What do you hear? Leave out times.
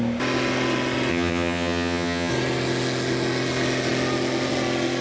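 Lifted mud trucks on tractor tires doing burnouts: big engines held at high, steady revs, loud.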